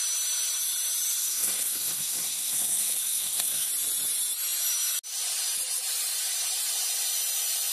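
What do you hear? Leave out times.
Electric angle grinder cutting and grinding the profile of a thin steel knife blank, about 1 mm thick, throwing sparks. A steady high whine over a grinding hiss.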